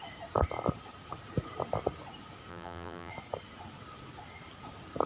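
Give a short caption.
Footsteps crunching and brushing through dry leaves and grass along an overgrown forest path, irregular and uneven.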